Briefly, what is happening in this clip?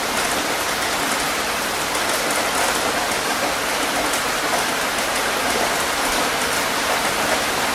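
Heavy rain falling steadily, a dense even hiss of drops on a hard surface.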